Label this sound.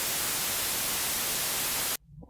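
static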